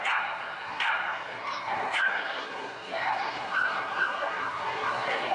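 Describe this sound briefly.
Shetland sheepdog barking and yipping in short, high calls over and over as it runs.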